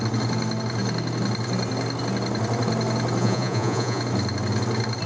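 A lathe set up for milling, running a four-flute end mill that takes light cuts of about ten thousandths to square the head of a small bolt. The sound is a steady machine hum with a constant high whine over it.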